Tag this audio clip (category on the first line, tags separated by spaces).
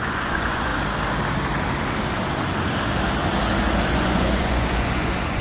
Soundscapes > Urban
bus public transportation